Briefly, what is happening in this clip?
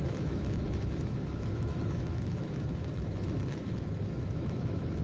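Boeing 777-300ER's GE90 turbofan engines at takeoff thrust, heard from inside the cabin through the takeoff run and into the climb.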